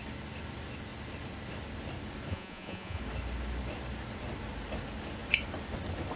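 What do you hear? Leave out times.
Large tailor's shears cutting through suit jacket fabric.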